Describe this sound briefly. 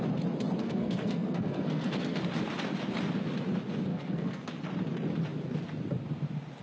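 Large crowd applauding.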